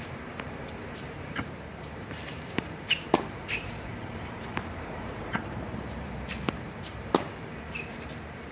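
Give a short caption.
Irregular sharp knocks of tennis balls being bounced and struck with a racket on a hard court.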